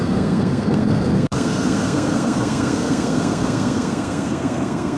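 Backpacking gas canister stove burning steadily under a mess tin of water, a constant roar of the burner flame, with a brief break about one and a half seconds in.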